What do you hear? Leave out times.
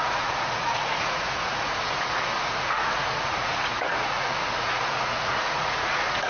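Boondi of gram-flour batter deep-frying in hot oil in a karahi: a steady sizzle peppered with sharp crackles and pops. A metal skimmer stirs through the oil.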